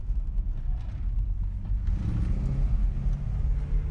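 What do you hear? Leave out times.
1974 Dodge Monaco's V8 engine heard from inside the cabin under hard acceleration.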